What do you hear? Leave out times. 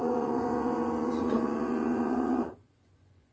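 Vacuum sealer humming steadily during its automatic vacuum-and-seal cycle.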